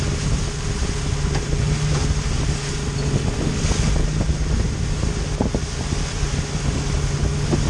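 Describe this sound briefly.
Boat's outboard motor running with a steady hum, with wind buffeting the microphone and water rushing past the hull.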